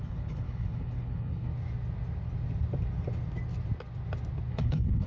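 Handling noise from clear rubber stamps and an acrylic stamping block on paper: soft rubbing and light taps over a steady low hum, with a louder knock about four and a half seconds in.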